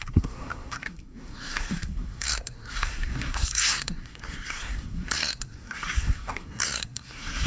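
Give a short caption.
Spinning fishing reel cranked in irregular bursts while a hooked fish is reeled in on a bent rod, with a low rumble underneath.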